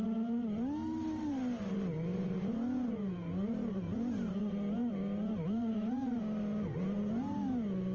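FPV racing quadcopter's brushless motors and propellers whining, the pitch rising and falling about once or twice a second as the throttle is worked through banks and flips.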